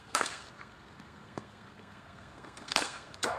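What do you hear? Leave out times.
Cricket balls cracking off bats in practice nets.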